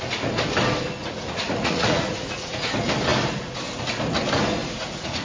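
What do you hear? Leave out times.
Cold-heading (cold-forging) bolt-making machines running.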